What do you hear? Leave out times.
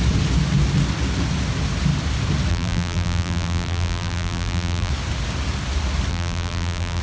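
Steady rain falling through tree leaves, with rolling thunder rumbling low underneath.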